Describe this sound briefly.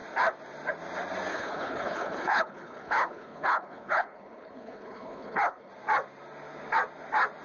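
Dog barking at the air stream of a blower aimed at its face, about a dozen short sharp barks in quick clusters, over the steady rush and hum of the blower.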